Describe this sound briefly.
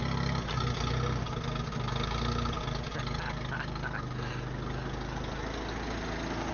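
A 1928 Willys-Overland Whippet Model 96's four-cylinder engine idling steadily, running sound just after starting up.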